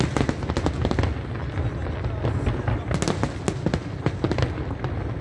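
Aerial fireworks display at full volley: many sharp bangs and crackles of shell bursts in quick succession over a continuous low rumble.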